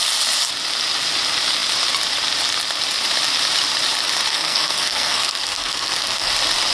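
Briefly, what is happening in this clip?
Food sizzling as it fries in a pan.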